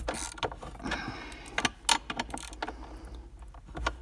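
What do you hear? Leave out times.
Socket ratchet clicking in irregular runs, with small metallic knocks, as a 10 mm copper pinch nut on the battery hold-down is worked loose.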